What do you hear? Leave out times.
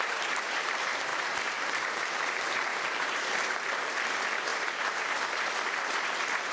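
Audience applauding steadily, a dense continuous clatter of many hands clapping.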